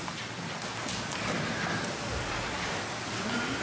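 Congregation sitting back down in the pews: rustling of clothes and paper, shuffling and scattered light knocks.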